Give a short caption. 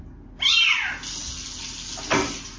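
A young kitten crying over and over while it is bathed.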